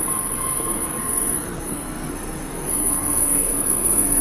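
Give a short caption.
Tama Toshi Monorail 1000 series straddle-beam monorail train running in and braking to a stop at the platform, its running noise growing steadily louder as it nears.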